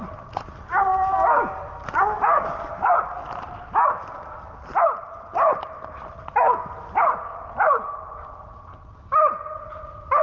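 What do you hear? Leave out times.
A squirrel dog barking treed at the base of a tree.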